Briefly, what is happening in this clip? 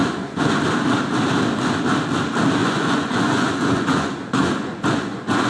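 Marching drum band playing many drums together in a steady, dense drumbeat.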